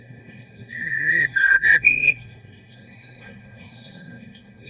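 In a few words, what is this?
shama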